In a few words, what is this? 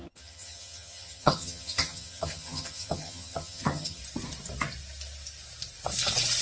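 frying garlic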